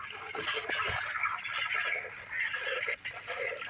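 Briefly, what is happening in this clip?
Goat being milked by hand into a stainless steel pail: short spurts of milk splashing into the milk already in the pail, one after another.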